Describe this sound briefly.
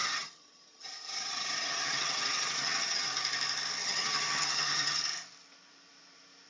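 Turning gouge cutting into a spinning maple crotch blank on a wood lathe.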